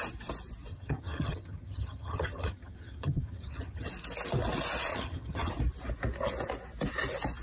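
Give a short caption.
Soft handling noises as paper notebooks are slid into a leather A5 planner cover.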